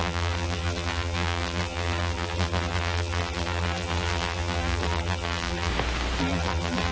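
Soundtrack noise of a 16mm film print with no programme sound on it: a steady low hum and hiss with scattered crackles and pops, which come more often near the end.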